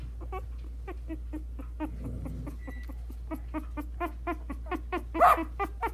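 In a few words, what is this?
puppy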